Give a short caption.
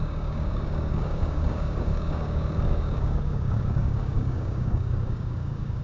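Motorcycle riding through town traffic: the steady low rumble of its engine and road noise, with other scooters running alongside.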